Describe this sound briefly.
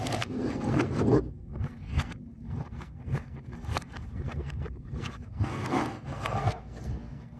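Foam-board and card 3D puzzle pieces being handled and fitted together.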